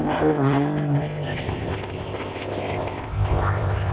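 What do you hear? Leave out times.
Beechcraft T-34 Mentor's piston engine and propeller droning in aerobatic flight.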